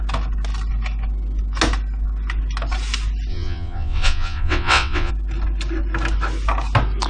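Irregular small clicks and taps of a sheet-metal hard-drive caddy being handled and fitted into the metal and plastic chassis of an all-in-one PC, with a couple of sharper clicks about two and five seconds in.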